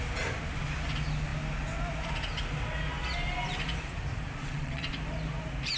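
Birds chirping and cooing in the background over a steady low rumble, with a louder brief call near the end.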